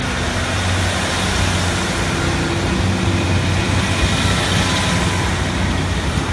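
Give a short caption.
Diesel multiple unit pulling away from the platform.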